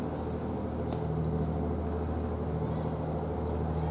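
A motor engine running steadily, a low even drone, with faint short high ticks scattered through it.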